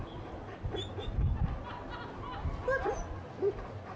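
A German shepherd giving a few short yelps, the loudest about three seconds in and another just before the end, with a dull low thump about one and a half seconds in.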